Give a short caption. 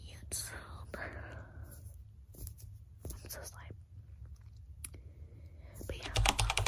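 Soft whispering with scattered clicks of long fingernails tapping on the phone right by its microphone.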